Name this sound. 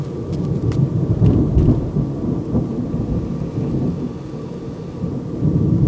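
thunder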